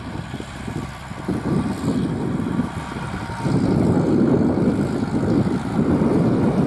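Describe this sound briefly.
Landini tractor's Perkins 4.1-litre four-cylinder diesel engine running steadily while it tills dry ground.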